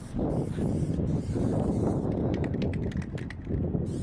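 Aerosol spray can of plastic dip hissing in spurts as it sprays, with a burst in the first second and another near the end, and a quick run of sharp clicks in between, over a low rumble.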